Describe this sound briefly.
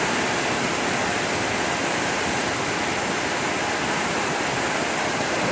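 Steady rush of water spraying inside a stainless-steel washing machine for 5-gallon water bottles, running without a break.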